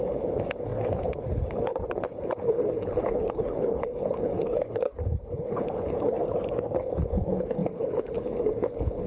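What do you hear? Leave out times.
Underwater ambience picked up by a camera on a coral reef: a steady hum with continual crackling clicks and irregular muffled low thumps.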